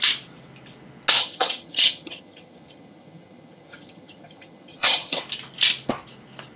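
Sharp plastic snaps and pops of a Nerf Elite 2.0 Slyshot single-shot dart blaster being primed and fired. One snap comes just at the start, then a quick group of three about a second in and another group of three about five seconds in.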